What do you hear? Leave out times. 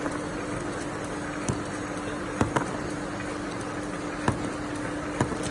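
Bouillon cube machine running with a steady hum, with light clicks and knocks at uneven intervals as cubes drop from its chute into a cardboard box.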